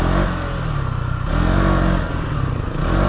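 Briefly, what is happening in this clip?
KTM Duke 200's single-cylinder engine being ridden over a bumpy dirt trail, revs climbing and dropping again and again as the throttle is opened and closed.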